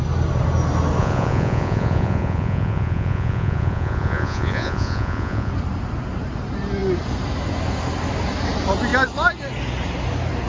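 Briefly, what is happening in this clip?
Ford Mustang Mach 1's 5.0-litre Coyote V8 idling steadily through an aftermarket resonator-delete mid-pipe and the factory active-exhaust mufflers: a deep, even exhaust burble.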